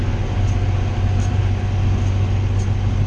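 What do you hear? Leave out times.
John Deere 7530 tractor driving on a road, heard from inside its cab: the six-cylinder diesel engine gives a steady low drone.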